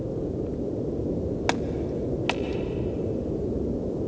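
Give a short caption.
Low steady rumble of an underground tunnel space.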